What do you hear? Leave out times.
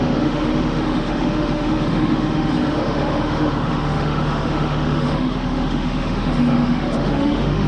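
Kubota M6060 tractor's four-cylinder diesel engine running steadily while the tractor grades dirt.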